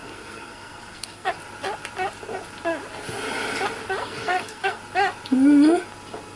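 A young squirrel being syringe-fed gives a run of about ten short high squeaks, then one longer, louder rising squeak near the end.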